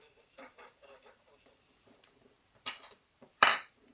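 Two sharp clicks about a second apart near the end, the second the louder, from a small loudspeaker and an ISD1820 recorder board being handled and moved about on a cutting mat.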